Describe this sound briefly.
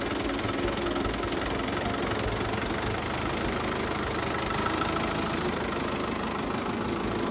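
Fiat 640 tractor's diesel engine running steadily.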